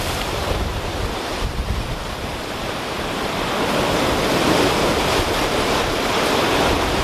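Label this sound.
ocean waves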